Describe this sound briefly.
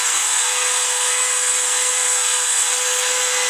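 A band saw finishes a cut.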